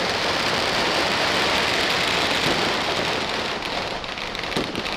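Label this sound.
firecrackers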